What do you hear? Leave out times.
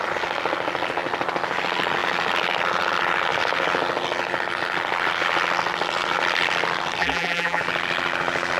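Helicopter flying in and descending to a low hover.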